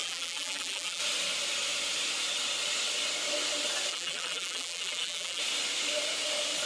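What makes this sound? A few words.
blender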